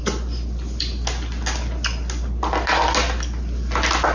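Hands working at seafood-boil shellfish shells: scattered small clicks and crackles, with a louder cluster about three seconds in and another near the end.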